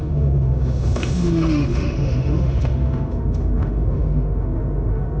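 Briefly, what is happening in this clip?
Car cabin road noise.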